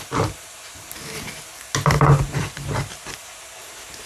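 Wet, squelching handling of raw chicken breast on a plastic cutting board as the meat is pulled apart by hand and lifted away. There is a short burst near the start and a louder, longer stretch of handling about two seconds in.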